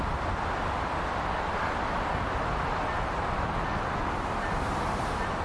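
Steady, even rumble and hiss of outdoor traffic noise with no distinct events.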